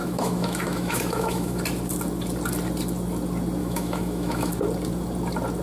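A spoon stirring seasoned liquid in a large enamel stockpot, with a few light clinks of the spoon against the pot, over a steady low hum.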